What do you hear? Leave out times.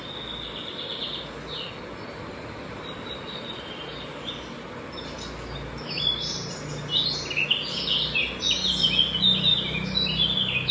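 Birds singing in three bouts of quick, high chirps over a steady background noise.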